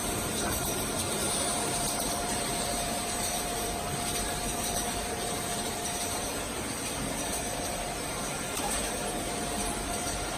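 Automated radiator-making machinery running with a steady mechanical noise and scattered light clicks, with a faint steady whine through the first half.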